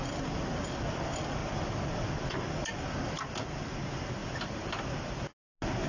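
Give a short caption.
Scattered clicks and knocks of hand tools on metal as a power steering pump is being worked loose from an engine.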